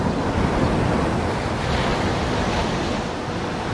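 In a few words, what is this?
ocean waves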